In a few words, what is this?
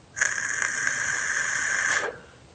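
breathing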